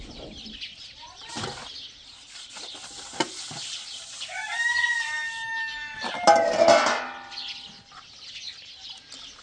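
A rooster crows once, a long call about halfway through that rises, holds and breaks up at the end. Before it come a few light clinks of metal dishes being washed.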